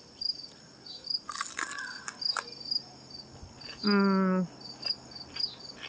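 A crisp, crunchy bite into a raw Lesya sweet bell pepper about one and a half seconds in, with a sharp snap at the end of it, then a short closed-mouth "mmm" about three and a half seconds in. Crickets chirp steadily behind it, about three chirps a second.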